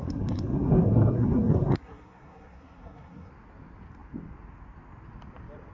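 Wind rumbling on the microphone, loud for about two seconds and then cutting off abruptly, followed by faint steady outdoor background noise.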